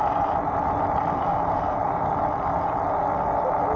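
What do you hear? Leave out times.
Steady running drone of a vehicle moving along a road: a constant band of noise with a faint hum beneath it, holding level throughout.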